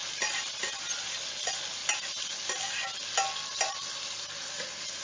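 Chopped onion, tomato and sweet pepper sizzling in hot oil in a metal pot while a spoon stirs them, with a few sharp metal clinks of the spoon that ring briefly.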